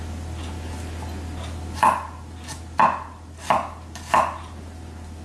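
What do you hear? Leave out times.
Santoku knife mincing garlic cloves on a wooden cutting board.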